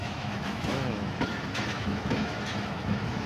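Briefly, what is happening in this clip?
Passenger coaches of the Pakistan Express running through a station at speed without stopping: a steady rolling rumble with irregular sharp clacks of the wheels over the rail joints.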